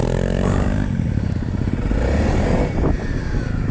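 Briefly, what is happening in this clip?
Honda CRF300L's single-cylinder four-stroke engine running as the motorcycle is ridden along a dirt trail, its pitch rising and falling with the throttle.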